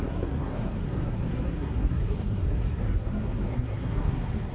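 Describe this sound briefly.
Loaded double-deck car-carrier freight wagons rolling slowly past on the rails: a steady, loud rumble of wheels on track, with wind buffeting the microphone.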